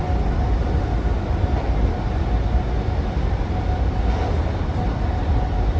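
Inside a British Rail Class 319 electric multiple unit running along the line: a steady, loud low rumble of the carriage and wheels on the track, with a constant whine held at one pitch above it.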